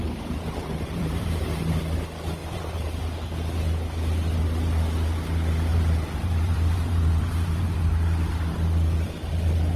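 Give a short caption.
Boat's outboard motor running under way.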